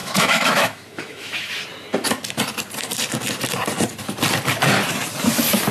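A knife slitting packing tape along a cardboard box, then the cardboard flaps scraping and being pulled open, heard as a run of short scrapes and rustles.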